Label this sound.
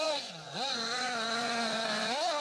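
RC car engine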